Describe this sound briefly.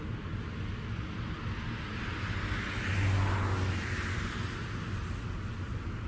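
Road vehicle sounds.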